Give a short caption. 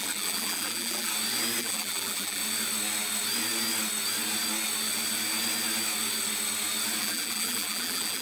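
A tricopter's three motors and propellers whine in flight, heard close up from the phone mounted on the craft. The pitch wavers up and down throughout.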